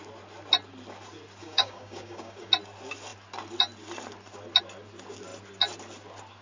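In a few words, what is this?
clock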